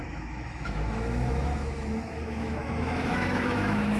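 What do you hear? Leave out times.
Diesel engine of a Hino 500 dump truck pulling away and driving closer.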